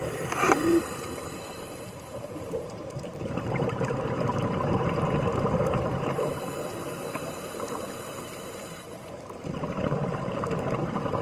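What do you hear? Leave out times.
Scuba diver's regulator breathing recorded underwater.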